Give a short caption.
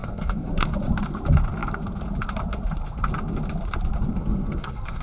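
Underwater sound picked up by a submerged camera: a muffled water rush with constant fine crackling and ticking of bubbles, and a few dull low bumps.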